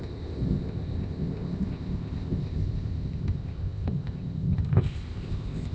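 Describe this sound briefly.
Car cabin noise while driving: a steady low rumble of engine and road.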